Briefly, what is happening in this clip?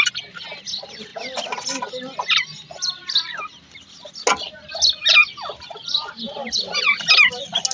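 Grey francolin chicks calling in a rapid run of short chirps and peeps that rise and fall in pitch while they spar with one another.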